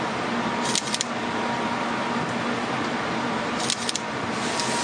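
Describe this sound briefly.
Steady machinery drone heard aboard a Hurtigruten coastal ship: an even low hum with a fainter steady higher tone, broken only by a couple of faint clicks.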